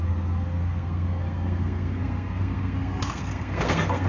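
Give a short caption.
Volvo tracked excavator's diesel engine running steadily with the hydraulics working. Several bursts of clattering knocks as bucket loads of dirt and debris drop into a metal dump trailer.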